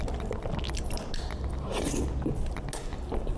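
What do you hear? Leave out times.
A person chewing and biting soft, chewy food in a thick sauce, close to the microphone: constant wet, irregular mouth clicks and smacks.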